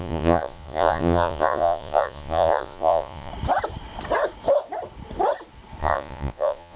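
Caucasian shepherd dogs barking repeatedly, about two to three barks a second.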